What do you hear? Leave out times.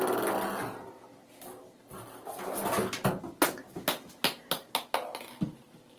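Ping pong ball rolling around a bathtub and clicking off its sides as a kitten bats it.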